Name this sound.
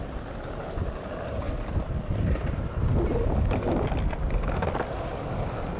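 skateboard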